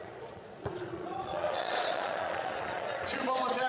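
A volleyball struck hard once, a sharp smack about a second in, echoing in a gym. Crowd noise and cheering follow and build toward the end.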